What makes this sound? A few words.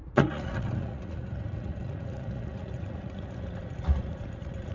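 outboard motor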